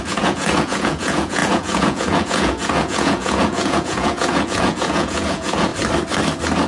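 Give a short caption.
Hand-pull cord food chopper pulled over and over, its spinning blades whirring and rattling as they chop vegetables, in a fast, steady rhythm of pulls.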